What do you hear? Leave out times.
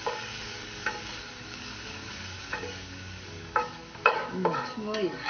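Shrimp stir-frying in hot oil in a pan: a steady sizzle, with the spatula clicking and scraping against the pan.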